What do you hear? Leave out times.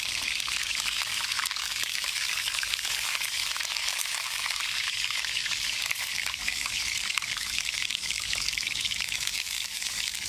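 Oil sizzling and crackling steadily around a whole chicken frying in a frying pan.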